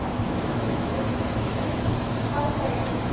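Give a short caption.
A touchscreen flavored-water dispenser pouring sparkling water into a cup.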